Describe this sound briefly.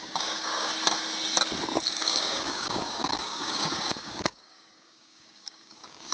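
Vacuum cleaner sucking dirt and debris off a boat's fibreglass floor through a corrugated hose: a steady rushing noise with a faint motor hum and scattered sharp clicks of grit going up the hose.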